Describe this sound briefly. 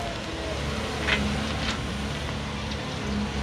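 Diesel engines of a Cat 336 hydraulic excavator and a Cat 730 articulated dump truck running steadily while the excavator digs and swings its loads.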